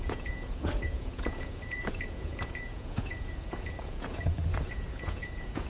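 A small hiker's bear bell jingling with each stride, about twice a second, mixed with quick footsteps on a dirt trail.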